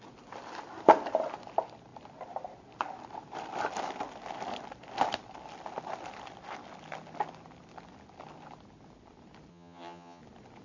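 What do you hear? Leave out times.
Thin clear plastic bag crinkling and rustling as hands rummage through it, with scattered sharp clicks and knocks of hard plastic toys being handled.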